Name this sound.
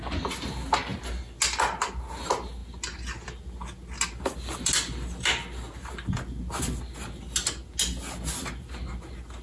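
hand tools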